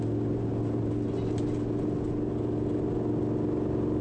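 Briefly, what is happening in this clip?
Volvo B10M bus's underfloor six-cylinder diesel pulling steadily at an even pitch, heard from inside the saloon as the bus drives along.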